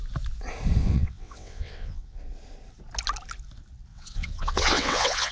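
Lake water splashing and sloshing as a smallmouth bass is held in the water at the side of a boat and released, with the biggest splash about five seconds in as the fish kicks away.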